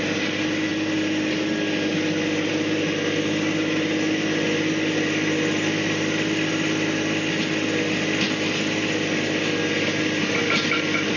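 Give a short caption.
John Deere 1025R subcompact tractor's three-cylinder diesel engine running at a steady speed as the tractor moves about.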